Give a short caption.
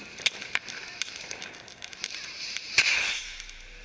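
A firework rocket set in a bottle: its lit fuse hisses and sputters.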